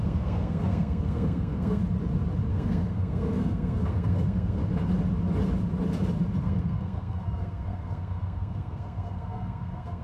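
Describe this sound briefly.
Running noise of a Hankyu 9300-series electric train with Toyo IGBT-VVVF traction, heard from inside the car at speed.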